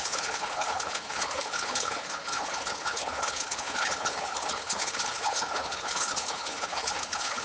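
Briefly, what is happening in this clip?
Tube ice machine harvesting: clear ice tubes clatter continuously into a plastic tub in a dense, irregular patter of small clicks, over the steady running of the machine.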